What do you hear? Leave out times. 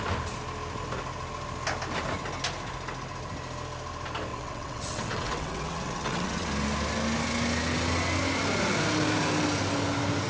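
Iveco Acco side-loader garbage truck's diesel engine running.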